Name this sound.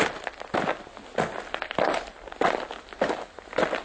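footsteps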